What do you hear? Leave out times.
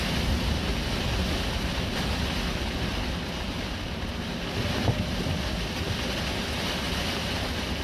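Rain and strong wind beating on a moving car during a severe thunderstorm, with tyre noise on the wet road: a steady rushing noise.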